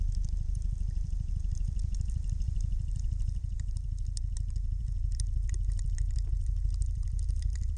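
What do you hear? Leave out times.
A block of ice in a water-filled pressure chamber crackling as the pressure rises.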